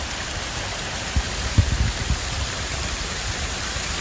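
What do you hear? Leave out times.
Shallow water running and splashing, with irregular low rumbles of wind on the microphone.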